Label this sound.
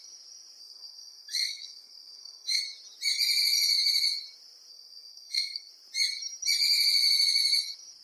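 sparrowhawk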